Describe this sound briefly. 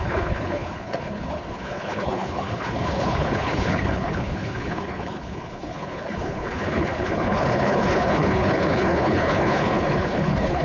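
Waves surging onto beach rocks, washing in and out in swells.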